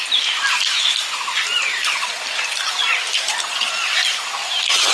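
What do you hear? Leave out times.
Small birds chirping over and over in short rising and falling notes, with scattered small clicks and smacks from eating rice by hand off steel plates.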